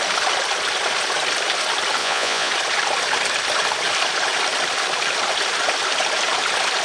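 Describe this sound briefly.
Steady sound of running water, as of a small stream.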